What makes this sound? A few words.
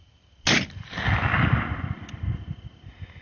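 revolver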